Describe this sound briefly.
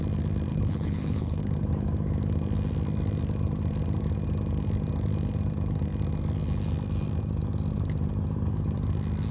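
Steady low machine hum.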